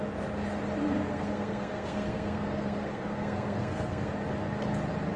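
Steady mechanical hum with a low drone and a fainter higher tone, like a running air conditioner or similar machine, with a few faint soft clicks over it.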